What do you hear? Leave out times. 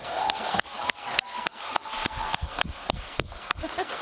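Audience laughing, cheering and clapping in scattered claps.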